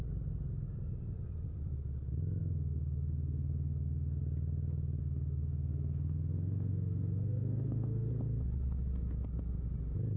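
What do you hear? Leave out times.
Yamaha MT-07's 689 cc parallel-twin engine running through city streets, its note rising on the throttle and dropping off it several times as the bike accelerates, shifts and slows.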